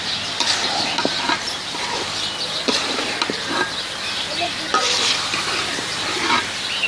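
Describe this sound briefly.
Metal spatula stirring frying chickpeas in a metal karai, scraping and knocking sharply against the pan at irregular intervals, over a steady sizzle from the hot pan.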